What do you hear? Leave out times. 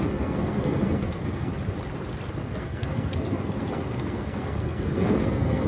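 Steady rain with rolling thunder.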